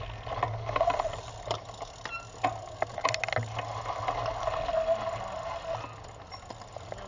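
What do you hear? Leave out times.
Cyclocross bike ridden over bumpy grass, heard through a camera mounted on the bike: a continuous rumble and rattle from the tyres and frame, with scattered sharp knocks.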